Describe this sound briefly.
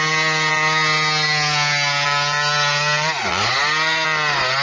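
Maestro two-stroke chainsaw running at high revs under load, ripping lengthwise along a felled coconut palm trunk.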